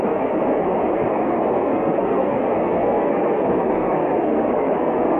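Fast-flowing shallow river rushing steadily, a continuous even rush of water that fades out at the very end.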